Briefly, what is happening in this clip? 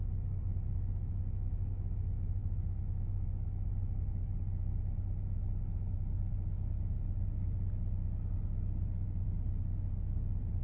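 Semi-truck's diesel engine idling steadily, heard from inside the cab as a constant hum.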